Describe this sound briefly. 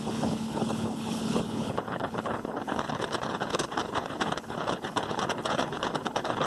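Motorboat running at towing speed, with its wake rushing and wind buffeting the microphone.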